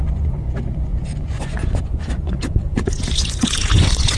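Scattered crunches and scrapes in dry, loose soil over a low steady rumble. Near the end water from a watering can starts pouring onto the soil around a newly planted capsicum seedling.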